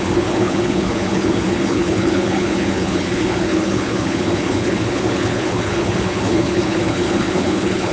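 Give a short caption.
Electric blender-grinder motor running, grinding ginger and garlic into a paste.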